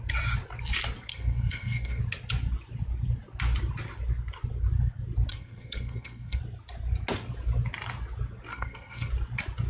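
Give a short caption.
Irregular small clicks and scratchy rustling from gloved fingertips and a thin pry tool working a stubborn flex cable into its connector on a MacBook Pro logic board, with a few sharper clicks scattered through. A low steady hum runs underneath.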